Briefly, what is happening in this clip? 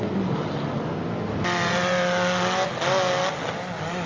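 Demolition derby cars' engines revving hard, their pitch rising and falling as they ram each other on dirt, with a few loud crash impacts of car bodies colliding. The sound jumps abruptly several times between heats.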